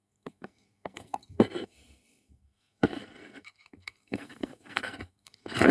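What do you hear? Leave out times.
Pliers gripping and twisting the brass wires on a cane bassoon reed blank, heard very close as irregular scraping and crunching in short bursts with pauses between.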